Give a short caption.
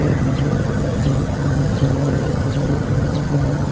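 Domestic cat purring steadily, a continuous low rumble, as it is stroked and relaxed.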